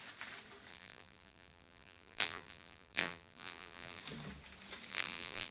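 Plastic bubble wrap crinkling and rustling as hands unwrap a box from it, with two sharp clicks about two and two and a half seconds in.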